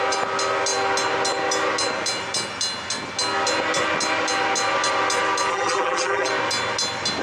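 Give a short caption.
Freight diesel locomotive's air horn sounding for a grade crossing: several long blasts with short breaks.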